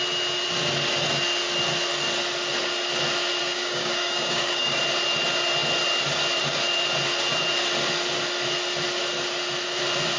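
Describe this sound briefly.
White electric hand mixer running steadily, its beaters whipping double cream in a glass bowl toward soft peaks.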